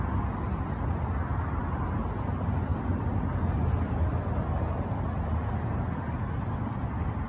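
Steady hum of road traffic, an even wash of car noise with a low rumble.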